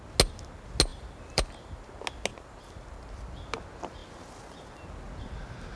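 Rock hammer striking a basalt outcrop: three sharp blows about half a second apart, then a few lighter clinks of rock as a fresh piece is chipped off.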